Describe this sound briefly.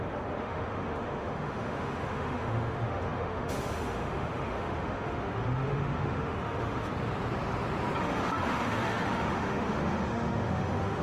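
City street traffic: a continuous rumble of passing vehicles, with the engine hum of heavy vehicles such as trucks or buses rising and falling.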